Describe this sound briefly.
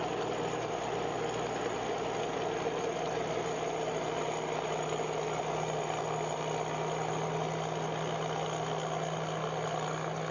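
Tracked combine harvester running steadily as it cuts, its engine giving a constant hum with a steady low tone, growing gradually fainter as the machine moves off.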